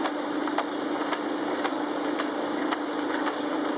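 Srida film laminating machine running steadily, a constant mechanical hum with a sharp regular click about twice a second as the laminated sheets are fed through on the belts and rollers.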